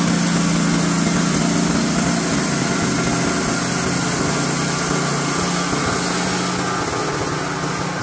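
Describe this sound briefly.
Honda gasoline engine of a Wood-Mizer LT40 band sawmill running steadily under load as the band blade saws a white cedar log.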